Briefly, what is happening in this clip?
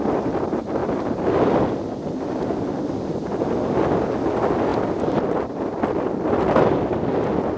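Wind buffeting the camera's microphone.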